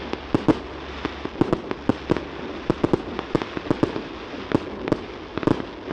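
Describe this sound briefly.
Fireworks display.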